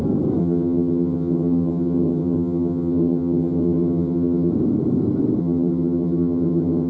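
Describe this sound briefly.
Steady low rumble inside the cabin of a Boeing 737-800 in flight shortly after takeoff: its CFM56-7B turbofan engines and the airflow over the fuselage.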